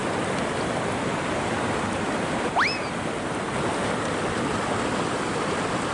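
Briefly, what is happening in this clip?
River water flowing steadily, an even wash of water noise.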